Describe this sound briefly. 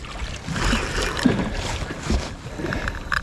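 A spinning reel being worked against a hooked fish, giving short runs of rapid clicking. Wind and water noise from the jet ski at sea run underneath.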